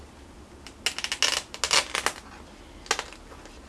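Hands handling a cardstock paper binder on a tabletop: a quick cluster of crisp paper rustles and clicks about a second in, then one more click near the end.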